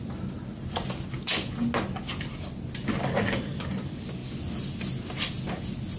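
Whiteboard eraser wiping across a dry-erase whiteboard in a series of irregular rubbing strokes, the sharpest about one and a half seconds in.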